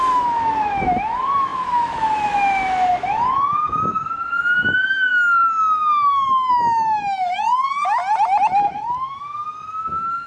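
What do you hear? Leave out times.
Ambulance siren in street traffic.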